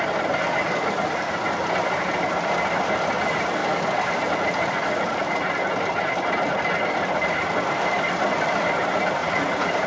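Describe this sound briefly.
Horse-powered threshing machine running steadily, its drum whirring with a steady hum as sheaves of corn are fed into it.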